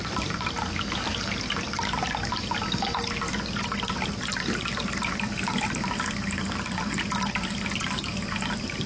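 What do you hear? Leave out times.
Ceramic pet drinking fountain running: a stream of water from the spout trickling and splashing into the glazed bowl, with a steady patter of small drips.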